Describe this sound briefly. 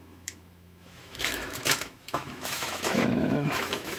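Paper and thin cardboard rustling and scraping as a folded instruction manual is pulled out of a cardboard box and opened.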